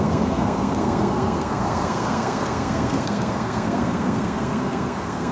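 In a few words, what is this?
bees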